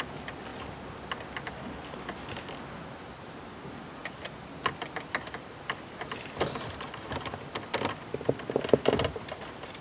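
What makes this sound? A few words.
wire stripper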